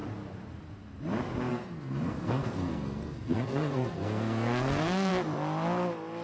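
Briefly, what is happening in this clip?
Historic rally car engines at full throttle, revving up and dropping back again and again with gear changes and corners.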